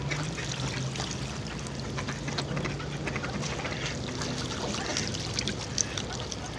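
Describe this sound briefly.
A flock of mallard ducks quacking and calling, many short calls overlapping.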